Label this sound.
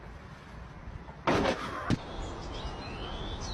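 knock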